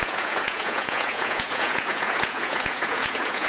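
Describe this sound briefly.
Audience applause: many people clapping steadily, with sharp single claps standing out close by.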